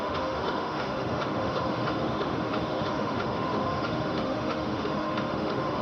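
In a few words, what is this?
turn signal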